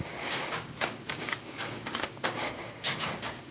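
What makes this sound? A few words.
juggling balls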